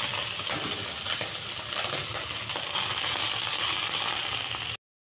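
Hot oil and ghee sizzling in a kadai around fried cumin seeds, bay leaves and dried chilli as par-boiled basmati rice is layered in on top, with scattered light crackles. The sound cuts out briefly near the end.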